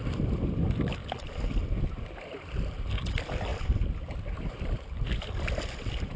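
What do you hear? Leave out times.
Kayak paddling.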